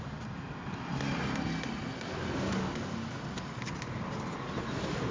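Large knife chopping and slicing the tough husk of sugar palm fruits, sharp clicks and cuts at irregular intervals, over steady road traffic.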